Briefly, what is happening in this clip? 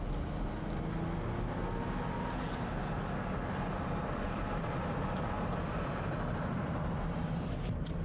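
The 3.6-litre direct-injection V6 of a 2009 Chevy Traverse, heard from inside the cabin as the SUV pulls away.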